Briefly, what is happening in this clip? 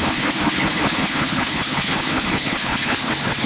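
Small single-cylinder petrol engine running steadily, belt-driving the spinning wire drum of a homemade rice thresher.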